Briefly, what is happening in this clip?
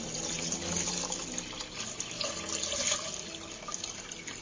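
Beef bone stock poured from a bowl into a pot of fried chilli paste: a steady splashing pour that gradually fades.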